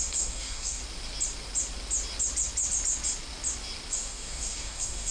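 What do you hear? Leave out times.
Insect chirping.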